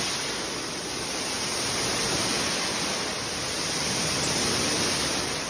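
Swimming-pool water sloshing and rushing in waves, set in motion by earthquake shaking, as a steady rushing noise that swells a little around the middle.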